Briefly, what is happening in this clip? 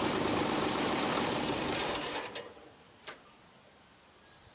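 Diesel tractor engine running steadily.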